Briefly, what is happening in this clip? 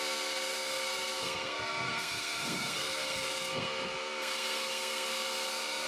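Air compressor motor running with a steady buzzing hum, under the hiss of air from a paint spray gun; the hiss drops out briefly several times as the trigger is let go between strokes.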